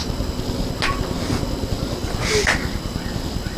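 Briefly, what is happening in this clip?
A handful of separate sharp clicks and knocks from a Yunteng VCT-288 monopod being handled and adjusted.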